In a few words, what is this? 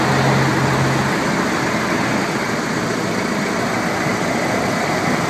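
vehicle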